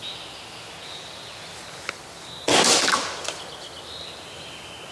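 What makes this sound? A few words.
door bolt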